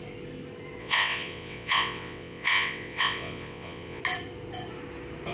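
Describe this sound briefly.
Metal spoon clinking against a ceramic plate as food is scooped up.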